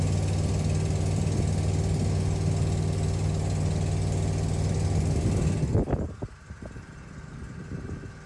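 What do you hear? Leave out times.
Cable ferry's engine running steadily, a low even drone.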